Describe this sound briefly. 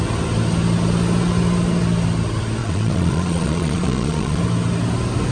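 Single-engine light aircraft's piston engine and propeller running at low power, heard from inside the cockpit as the plane rolls on a dirt strip.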